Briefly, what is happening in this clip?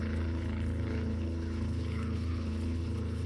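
A loud, steady low drone of a held, distorted bass note ringing out, with a hum-like low tone and a stack of overtones above it.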